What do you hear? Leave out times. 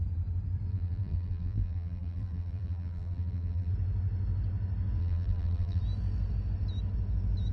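Three EMD SD40-2 diesel-electric locomotives approaching with a deep engine rumble that grows steadily louder as they near.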